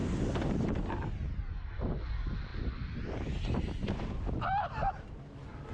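Wind buffeting the microphone of a camera mounted on a BMX rider as he rolls fast down the concrete run-in and into the air, a dense rumbling rush throughout. A short shout comes about four and a half seconds in.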